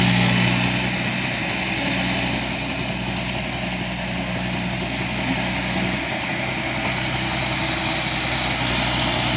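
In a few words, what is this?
engine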